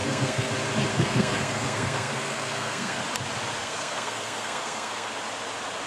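Steady hissing wash of breaking surf and whitewater in the shallows.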